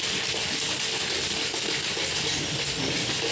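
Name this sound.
liquid sloshing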